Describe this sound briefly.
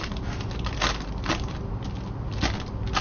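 Foil wrappers of Panini Donruss basketball card packs crinkling and tearing as they are ripped open by hand, in scattered sharp crackles and rips.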